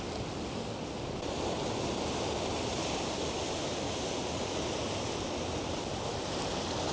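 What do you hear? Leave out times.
Ocean surf breaking and washing around rocks and tide pools.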